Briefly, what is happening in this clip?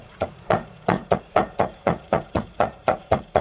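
Steel cleaver striking garlic on a thick wooden chopping block: about a dozen separate, spaced whacks on the whole cloves.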